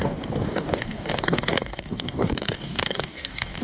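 Wind buffeting a bike-mounted action camera's microphone while riding, with tyre noise on a wet path and many small sharp clicks and ticks scattered throughout.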